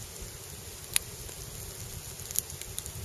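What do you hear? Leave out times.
Wood campfire crackling, with sharp pops scattered through it over a low, steady rumble.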